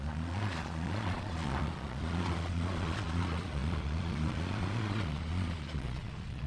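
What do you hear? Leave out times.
Toyota 4Runner's engine revving up and down as it spins donuts in fresh snow, with the tyres spinning and churning through the snow.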